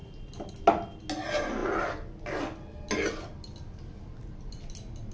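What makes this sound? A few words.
ladle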